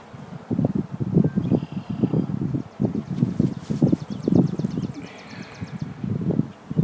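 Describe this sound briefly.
Honeybees buzzing around an open hive, the buzz swelling and fading irregularly as individual bees fly close past the microphone.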